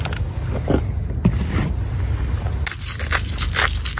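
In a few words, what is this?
dog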